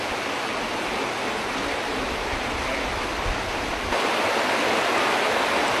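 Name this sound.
floodwater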